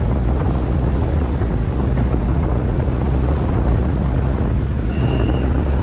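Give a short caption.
Wind rushing over the onboard microphone and wheels rolling on asphalt as an engineless soapbox car coasts downhill at about 50 to 65 km/h. The noise is loud and steady, with a few brief high squeaks.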